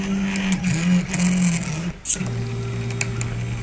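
Stepper motors of a DIY Arduino pen plotter whining as they drive the pen carriage through a drawing, their pitch stepping up and down with each change of move. A single sharp click comes a little past halfway.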